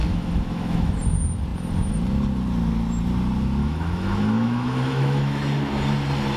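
Sports car engine running on the road. Its note dips briefly, then climbs over a second or two as the car accelerates, and holds steady.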